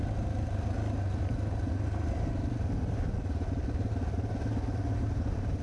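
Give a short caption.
Yamaha TT-R230's air-cooled single-cylinder four-stroke engine running steadily under way on a dirt trail, heard close up from the rider's helmet camera.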